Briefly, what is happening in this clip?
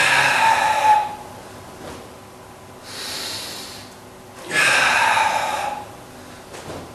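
A man breathing forcefully in a steady rhythm. Long, loud breaths alternate with shorter, quieter ones, about eight cycles in all.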